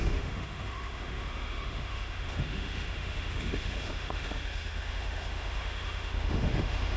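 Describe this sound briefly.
Triumph Tiger 900 Rally Pro's three-cylinder engine running at low revs as the motorcycle rolls slowly over stony ground, a steady low rumble under wind and tyre noise.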